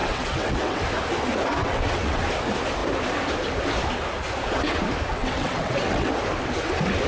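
Wind and waves over open water: a steady rushing noise with brief surges about one and a half and four and a half seconds in.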